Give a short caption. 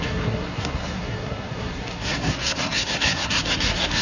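Hand saw cutting wood in long runs of rapid back-and-forth strokes, stopping briefly between runs.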